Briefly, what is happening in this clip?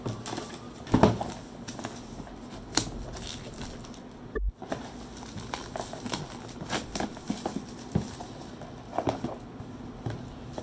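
Clear plastic shrink wrap being torn and peeled off a cardboard box, crinkling and crackling irregularly throughout, with a few louder sharp sounds.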